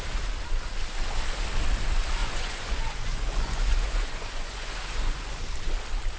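Wind buffeting the microphone: a gusty low rumble that rises and falls unevenly, over a faint rushing hiss.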